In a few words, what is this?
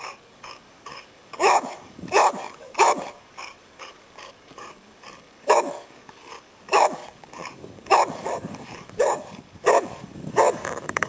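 dog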